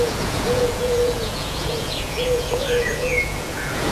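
Birds calling: a run of short, low, even-pitched notes, some in pairs or threes, with fainter high chirps above them.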